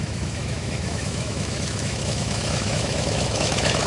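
Douglas AD-5W Skyraider's Wright R-3350 radial engine running at taxi power, propeller turning: a steady low rumble that grows a little louder near the end.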